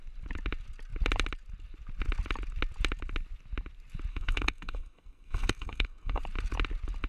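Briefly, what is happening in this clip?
Mountain bike riding fast down a dry dirt trail: a constant rapid clatter and rattle of the bike over rough ground, with tyres crunching on dirt over a steady low rumble.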